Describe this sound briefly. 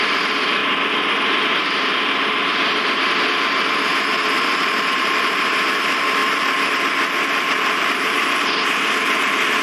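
Loud, steady machinery noise of a ship's engine room: an even rushing drone with a thin, steady whine running through it, unchanging in level.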